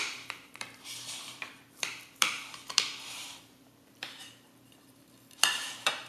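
Metal knife and fork clinking and scraping on a ceramic plate while cutting a pancake, in a string of sharp clicks about every half second. Two louder clinks near the end, as a plate is handled.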